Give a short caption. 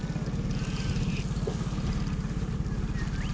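Small boat's outboard motor running steadily at low trolling speed, a fast, even low-pitched pulsing.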